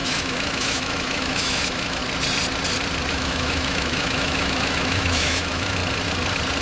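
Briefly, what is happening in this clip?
Volkswagen Beetle 1.8-litre turbo four-cylinder engine idling under an open hood, with repeated short hisses of aerosol carburetor cleaner sprayed over the vacuum fittings. This is a vacuum-leak test: the engine has a leak that gives it a rough idle, and the idle speed rising when the spray hits the leak marks the spot.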